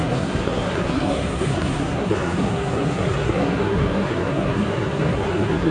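Tunnel car wash machinery running, heard from inside the car's cabin: a steady, even noise with no breaks.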